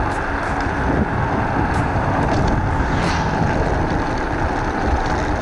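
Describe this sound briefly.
Wind buffeting the microphone and road noise from a moving Raze Taurus XT electric scooter, a steady dense rumble with a faint, even whine and occasional light clicks.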